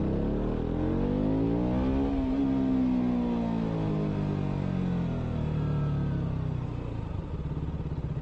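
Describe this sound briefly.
KTM Duke motorcycle engine running at low revs while ridden slowly through tight cone manoeuvres.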